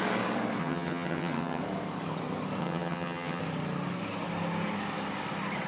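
Several race car engines running at speed on a short oval track, their notes overlapping in a steady drone. The sound is loudest in the first second or so as cars pass close.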